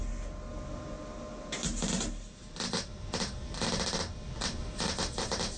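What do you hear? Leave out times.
A MIG welder tack-welding steel plate, the arc crackling in two stretches of short bursts.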